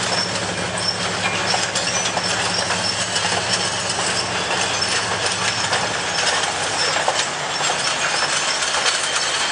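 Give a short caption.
Freight cars, caboose and passenger coaches of a short train rolling past, their wheels clicking over the rail joints in a regular rhythm.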